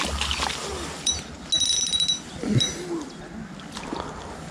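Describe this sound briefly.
Water splashing and sloshing as a hooked fish thrashes at the surface by the landing net.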